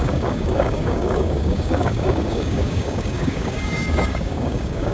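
Motorcycle being ridden slowly along a town street: a steady low rumble of engine and wind noise.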